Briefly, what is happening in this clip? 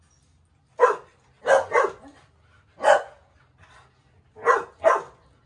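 A dog barking in short, sharp barks.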